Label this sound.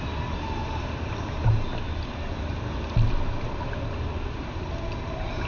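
kayak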